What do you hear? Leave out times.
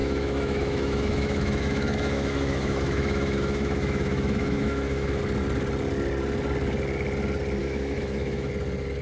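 1982 Evinrude 15 hp two-cylinder two-stroke outboard running steadily, pushing the inflatable dinghy along under way.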